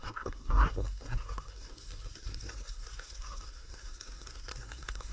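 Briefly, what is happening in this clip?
Muffled underwater water noise picked up by a submerged camera: a steady low rumble with irregular gurgles and short knocks.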